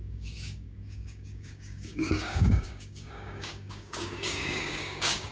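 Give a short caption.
Paintbrush rinsed in a plastic cup of water: swishing and scraping against the cup.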